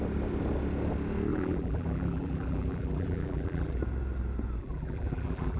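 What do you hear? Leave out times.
Ducati Hypermotard 950's L-twin engine running while the motorcycle is ridden through city traffic.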